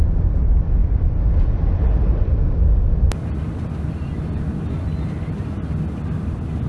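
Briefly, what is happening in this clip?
Steady low drone of a vehicle's engine and tyres on the road, heard from inside the cab.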